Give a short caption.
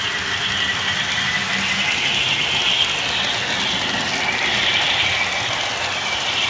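HO-scale Broadway Limited Paragon 2 model of a Baldwin Centipede diesel locomotive: its onboard sound system plays a steady diesel engine running sound, mixed with the model's running noise on the track.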